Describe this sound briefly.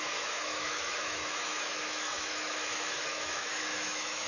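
Handheld hair dryer running steadily for the whole stretch, a continuous rush of air over a steady low motor hum.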